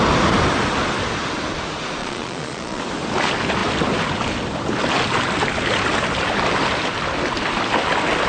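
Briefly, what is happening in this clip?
Sea surf washing onto a sandy beach.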